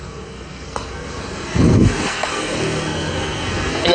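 A short, loud low thump just before two seconds in, then a motorbike engine running at a low, steady speed.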